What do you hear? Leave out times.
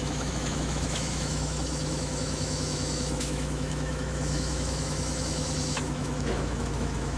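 An inshore fishing boat's engine and net hauler running at a steady drone while a gill net is hauled aboard, with a hiss above it that comes and goes.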